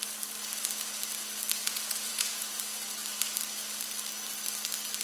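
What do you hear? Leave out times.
MIG welding arc crackling and spattering steadily as a vertical-up weld is run on steel plate.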